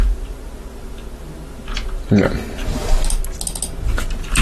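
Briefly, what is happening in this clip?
Typing on a computer keyboard in short bursts of keystrokes.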